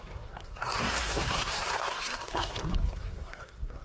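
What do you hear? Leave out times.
Hooked largemouth bass thrashing and splashing at the surface close by, with water sloshing around the wading angler.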